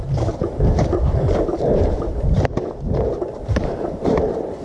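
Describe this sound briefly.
Footsteps on a gravel trail covered with dry leaves, mixed with heavy rubbing and thumping from the camera swinging with each stride. Repeated low thumps and small crunching clicks run on without a break.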